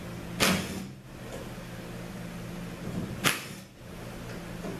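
Cordless driver working the cover screws off a 48RE automatic transmission valve body, with two short sharp clicks, one about half a second in and one about three and a half seconds in, over a low steady hum.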